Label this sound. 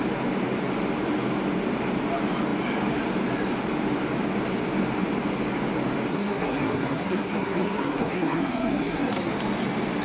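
room tone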